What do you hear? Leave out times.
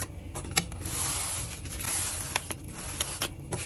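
Close rubbing and crackling handling noise, coming in several swells with scattered sharp clicks.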